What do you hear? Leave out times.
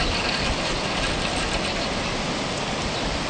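Steady rushing noise of wind and moving water.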